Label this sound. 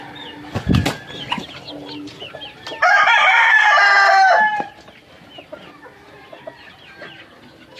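rooster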